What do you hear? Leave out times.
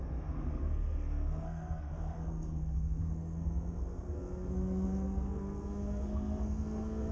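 Renault Clio 182's 2.0-litre four-cylinder engine at high revs, heard from inside the cabin, climbing in pitch and dropping back several times as the car is driven hard through gears and corners, over a steady low rumble of road and drivetrain noise.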